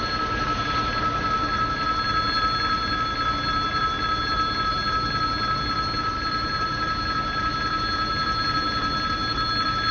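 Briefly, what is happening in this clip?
Level-crossing warning bell ringing continuously at an even level, the alarm that sounds with the flashing red lights while the barriers are down for an approaching train.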